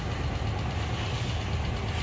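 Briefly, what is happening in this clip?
Machinery running: a steady low mechanical drone.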